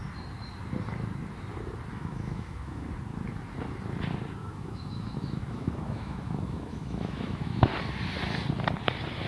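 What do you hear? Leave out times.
Domestic cat purring steadily as it is stroked.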